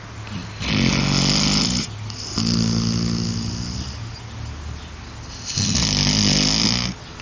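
Sleeping dog snoring: three snores, a rough rattling one about half a second in, a smoother humming one just after, and another rough one about five and a half seconds in.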